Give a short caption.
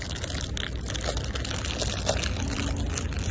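Crinkling and rustling of foil mystery-wand packs being torn open by hand, an irregular crackle over a steady low rumble.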